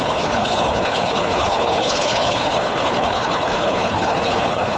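A machine running steadily with a continuous, even hum.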